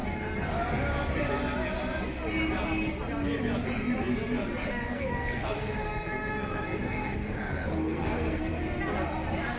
Group of elderly people were dancing, Sony PCM D50 + Soundman OKM II
Taoyuan County, Taiwan, 11 September, ~10:00